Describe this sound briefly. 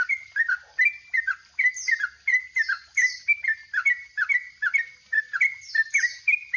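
Yellow-vented bulbul (trucuk) singing a long, unbroken 'double ropel'.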